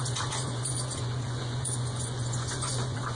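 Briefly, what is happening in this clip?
Light metallic jingling and clicking from a dog and her puppy play-wrestling in a wire dog crate.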